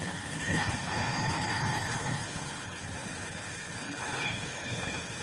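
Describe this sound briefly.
Corded electric pet clippers running with a steady buzz as they shave a puppy's curly coat.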